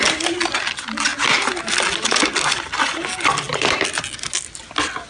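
Clear plastic packaging bags crinkling and rustling as they are handled, with a run of sharp crackles. The loudest crackle comes about a second in.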